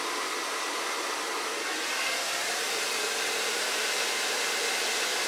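Rusk Speed Freak hair dryer with its concentrator nozzle fitted, blowing hair dry. It comes on abruptly just after the start, then runs as a steady rush of air with a faint whine in it.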